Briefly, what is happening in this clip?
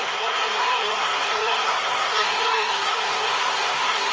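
Router spindle of a ShapeOko CNC mill running steadily with a constant whine, its bit cutting MDF. A vacuum hose drawing through the dust shoe adds a steady rushing noise.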